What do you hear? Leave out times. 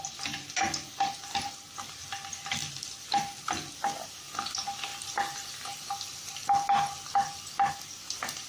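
Sliced garlic sizzling in hot oil in a stainless steel pot.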